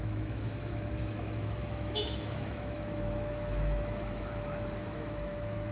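Steady low rumble of city street traffic with a steady mechanical hum over it, and a single short click about one and a half seconds in.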